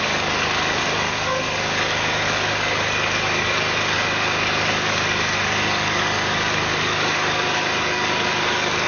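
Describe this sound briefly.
Diesel engine of a heavy-haul truck running steadily as it slowly tows a loaded Goldhofer multi-axle trailer.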